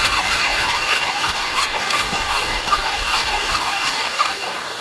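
Spinning reel on a bottom fishing rod being cranked: a steady whirr with faint small clicks as line is wound in after a bite.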